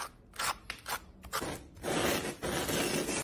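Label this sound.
palette knife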